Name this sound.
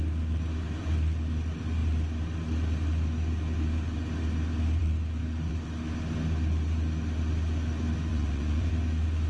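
aircraft engine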